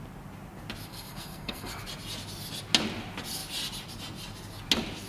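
Chalk writing on a chalkboard: faint scratching strokes, with two sharp clicks about two and a half and four and a half seconds in.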